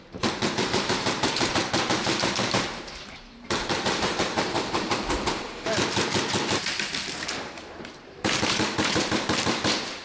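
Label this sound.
airsoft gun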